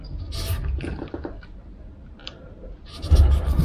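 A wood chisel paring and cutting a small wooden wedge held in a bench vise: short scraping strokes and a few clicks, with a longer, louder scrape near the end.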